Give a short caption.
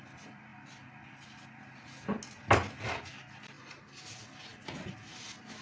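Sharp, loud knocks from work on a plywood subwoofer cabinet.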